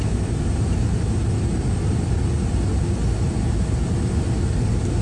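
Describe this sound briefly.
Steady low rumble inside an airliner cabin on its descent: engine and airflow noise.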